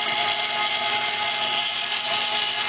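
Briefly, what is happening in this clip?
Bandsaw running steadily with its blade cutting lengthwise through a mahogany board.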